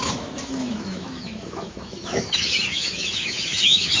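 Chickens clucking with small birds chirping; the chirping grows busier and denser a little past halfway.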